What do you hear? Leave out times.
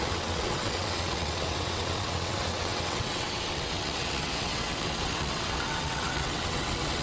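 Cabin noise of a single-engine high-wing light aircraft: the propeller engine running steadily under a rush of air, through the final approach and the landing roll.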